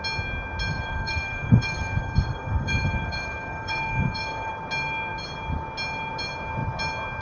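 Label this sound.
crossing bell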